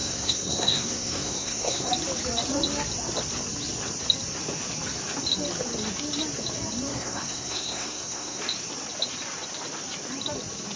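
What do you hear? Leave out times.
Steady high-pitched drone of a cicada chorus.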